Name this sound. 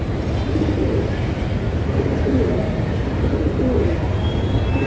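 pigeon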